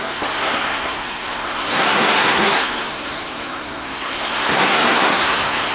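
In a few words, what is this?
ocean waves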